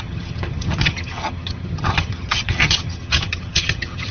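Knife cutting through the shell of a raw spiny lobster tail: a string of irregular cracks and crunches, the loudest about a second in.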